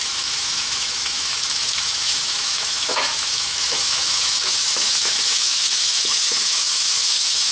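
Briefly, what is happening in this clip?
Mixed vegetables sizzling in hot oil in a deep nonstick pan.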